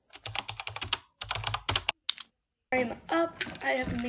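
Quick, sharp taps of typing on a tablet, in short runs, stopping about two-thirds of the way through. A voice starts near the end.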